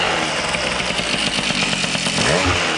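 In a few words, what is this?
moped engine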